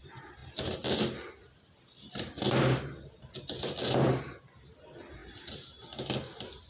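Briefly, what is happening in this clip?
Kitchen knife slicing a red onion on a plastic cutting board.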